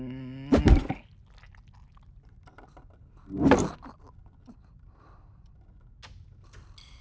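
Dozing students snoring. A pitched snore of just under a second ends in a sharp snort, and a louder, rougher snore comes about three and a half seconds in. Faint light clicks follow near the end.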